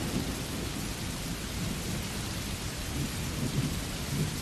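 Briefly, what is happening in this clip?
Steady rain of a thunderstorm.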